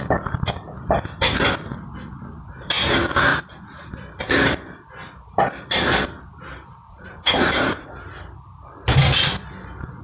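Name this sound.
breathing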